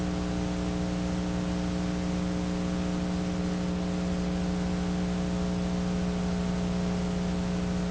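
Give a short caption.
Steady electrical mains hum, several pitched tones holding unchanged, over a constant layer of hiss; no game sounds stand out above it.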